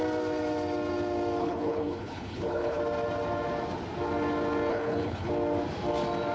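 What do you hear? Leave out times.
Nathan Airchime K3LA three-chime air horn on a Union Pacific GE AC44CW diesel locomotive, sounding a series of long and short blasts as the train approaches and passes.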